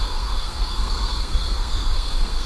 의암2터널 Uiham No.2 tunnel 150m
Daybreak visit to a decommissioned train tunnel outside Chuncheon...single track, 150 meter length section of tunnel, slight curve...fairly low resonance inside the tunnel, some interior sounds as well as sound entering from two ends...